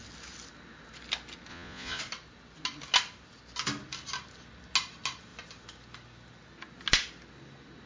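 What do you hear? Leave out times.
Small handling sounds of photos and a picture frame.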